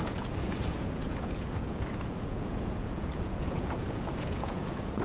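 Wind buffeting the microphone over choppy sea water around a kayak, a steady rushing noise. One sharp knock sounds about four and a half seconds in.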